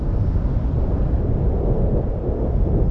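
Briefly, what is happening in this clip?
Wind noise buffeting the camera microphone while riding an electric scooter at speed, a steady low rumble.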